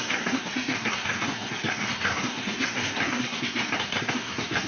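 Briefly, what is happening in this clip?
Freight train of open gondola wagons passing fast and close: steel wheels clattering over the rail joints with a steady rumble.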